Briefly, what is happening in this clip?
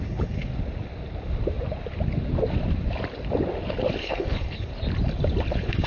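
Splashing and sloshing in shallow water as a hooked trout thrashes and is scooped into a landing net.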